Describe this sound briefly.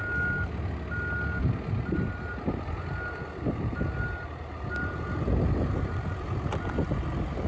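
Cat 420F backhoe loader's diesel engine running.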